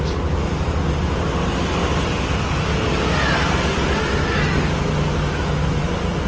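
Steady low mechanical hum in a tyre workshop, with a few faint squeaks about halfway through.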